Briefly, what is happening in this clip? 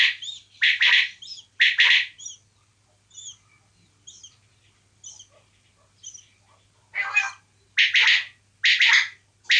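Caged quail calling.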